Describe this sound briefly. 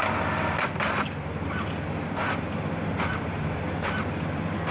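HP 4515 inkjet printer's new print carriage shuttling along its rail.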